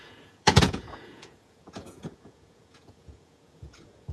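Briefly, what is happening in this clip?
A clear acrylic stamp block being handled and pressed onto card stock on a desk.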